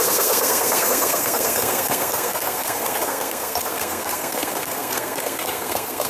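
Gauge 1 live steam model train running past: rapid exhaust beats fade as the locomotive moves away, while the wheels of the coaches and goods wagons click over the rail joints.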